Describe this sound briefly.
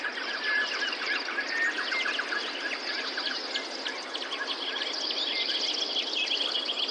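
Outdoor bush ambience: several small birds chirping and trilling in fast repeated notes over a steady background hiss.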